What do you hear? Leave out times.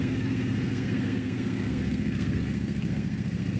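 Ducati Panigale V4 motorcycle's V4 engine being started on the button: a short burst of cranking.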